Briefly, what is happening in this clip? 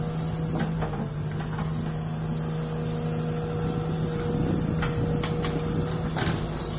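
Sumitomo SH210 hydraulic excavator's diesel engine running steadily while it digs, with scattered knocks and scrapes as the bucket works the soil.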